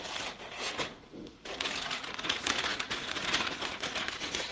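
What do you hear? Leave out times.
Paper crinkling and rustling as a large printed sheet of shoebox wrapping paper is unfolded and handled.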